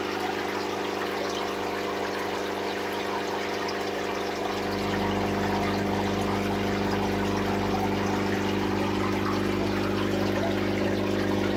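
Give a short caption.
Aquarium pumps and filters running: a steady electric hum over trickling, splashing water.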